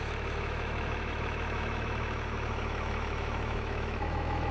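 Dodge Ram pickup's diesel engine idling steadily just after being started. Its note shifts about four seconds in.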